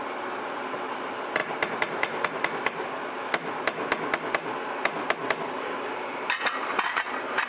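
Metal spatula clicking and knocking against a stainless frying pan in quick runs of sharp taps, about four or five a second, over the steady sizzle of ground turkey and tomato sauce cooking in the pan.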